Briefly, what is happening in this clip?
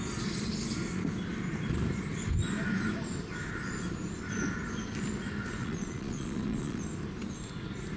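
Several songbirds singing and chirping in woodland, with many overlapping short phrases, over a faint steady low background hum.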